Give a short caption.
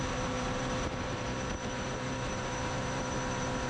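Mini jet boat's engine and jet drive running steadily at speed, a loud continuous drone over a rushing hiss.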